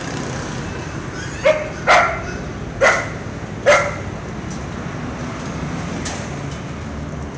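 Dog barking: four short, sharp barks between about one and four seconds in, over a steady low background noise.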